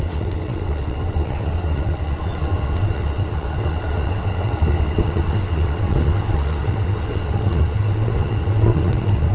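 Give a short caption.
Electric commuter train running along the track, heard from the driver's cab: a steady low rumble of wheels on rail with scattered clicks.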